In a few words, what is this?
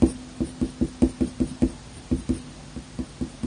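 colour pencil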